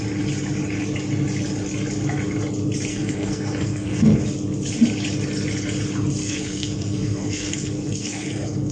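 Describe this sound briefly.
Steady hum of a kitchen range hood's extractor fan.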